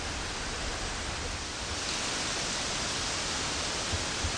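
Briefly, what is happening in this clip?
Steady wind: a breeze hissing through the trees' leaves, with low wind rumble on the microphone.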